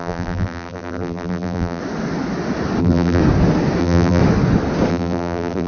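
Sea waves breaking and washing over rocky shoreline boulders, the surf swelling louder past the middle and easing near the end, with wind buffeting the microphone.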